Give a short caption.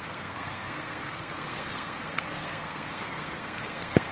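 Steady workshop background noise, a constant even rush, with a few short sharp clicks.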